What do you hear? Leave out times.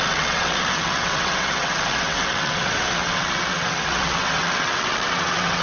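Compact tractor's engine running steadily under load as its front loader lifts a sand-laden tarp, the engine note dipping briefly a couple of times.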